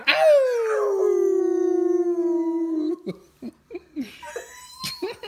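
Dog howling: one long howl that rises, falls and holds for about three seconds, followed by a few short cries that fade out.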